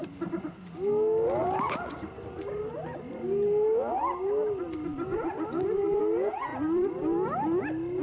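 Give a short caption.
Several spotted hyenas calling at night.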